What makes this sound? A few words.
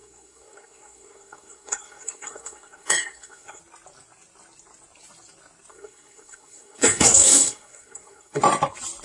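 wok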